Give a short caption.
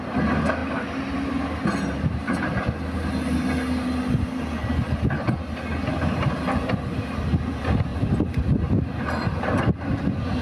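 Diesel engines of excavators and dump trucks working, a heavy steady rumble whose pitch rises and falls with load, with scattered clanks and knocks of machinery.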